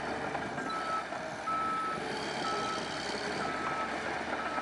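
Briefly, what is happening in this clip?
Heavy earthmoving machinery's diesel engine running steadily.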